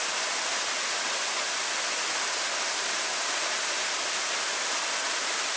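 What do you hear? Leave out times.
Waterfall, heard close up from behind the falling curtain of water as it splashes onto rock: a steady, even rush, mostly hiss.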